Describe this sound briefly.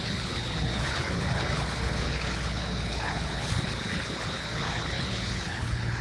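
Heavy machinery engine running steadily, a low drone that holds throughout, with voices over it at times.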